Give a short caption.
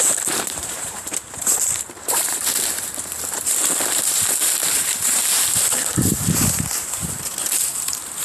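Footsteps crunching and shuffling through dry fallen leaves and twigs, with brush rustling, in irregular bursts.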